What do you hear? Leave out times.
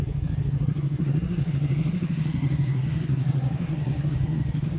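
2021 Yamaha XSR700's 689 cc parallel-twin engine idling steadily through a Yoshimura full-system exhaust.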